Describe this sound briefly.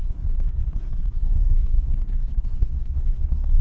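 LADA 2104 driving, heard from inside the cabin: a steady low engine and road rumble.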